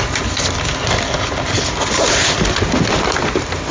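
Paper paintings burning: irregular small crackles and rustles of paper in a fire, with a brief hiss about two seconds in.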